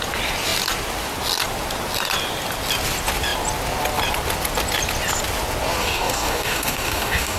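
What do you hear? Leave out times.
Carving knife slicing shavings from a green trembling aspen spoon blank.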